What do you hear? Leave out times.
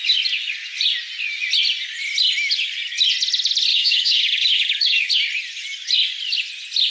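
Many small songbirds chirping, whistling and trilling over one another in a continuous chorus.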